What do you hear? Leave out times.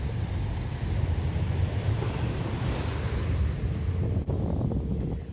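Wind buffeting the microphone over the steady wash of surf on a sandy beach.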